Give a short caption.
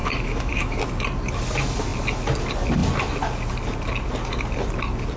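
A person chewing a mouthful of food with mouth closed: quiet, scattered wet clicks and smacks, over a faint steady low hum.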